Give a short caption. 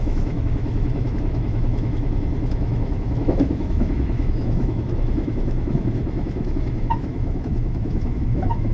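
A 381-series electric express train running, heard from inside the passenger cabin: a steady low rumble with the wheels clacking over rail joints and points.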